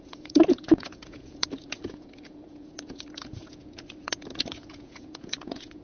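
Photocards and their packaging being handled: scattered light clicks, taps and rustles, with a brief murmur of a voice under half a second in.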